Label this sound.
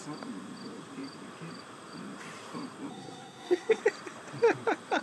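insect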